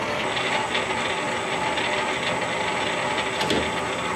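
Harrison metalworking lathe running steadily under power, its headstock gearing and lead screw turning, set up for screw cutting. A single sharp knock about three and a half seconds in.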